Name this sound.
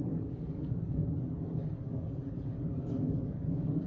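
ambient rumble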